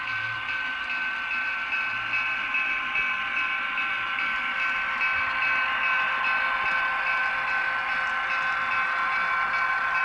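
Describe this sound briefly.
Sound decoder in an HO scale diesel switcher locomotive, playing through its small onboard speaker. A steady diesel engine running sound carries through.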